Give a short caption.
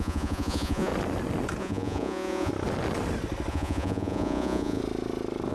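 Suzuki DR-Z400SM supermoto's single-cylinder engine under way, its revs climbing and dropping again and again as the rider runs through the gears, with wind rush on the helmet microphone.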